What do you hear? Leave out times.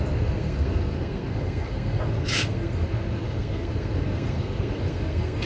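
Steady low rumble inside an enclosed cable-car gondola riding along its rope.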